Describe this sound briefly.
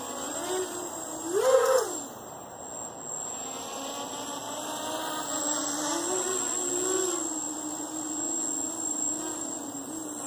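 QAV250 quadcopter's Emax MT2204 brushless motors with 5040 bullnose propellers buzzing in flight, the pitch swinging up and down as the throttle is worked.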